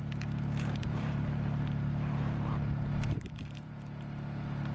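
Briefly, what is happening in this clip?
A steady low motor hum runs throughout, with faint voices. Over it come scattered scrapes and knocks as a snow core is slid out of a hand ice-corer barrel into a metal core tray.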